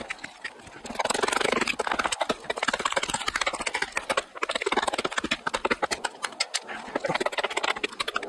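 Small hatchet chopping a V-shaped notch into a wooden stick. Quick, repeated blade strikes and shaving cuts, several a second, begin about a second in.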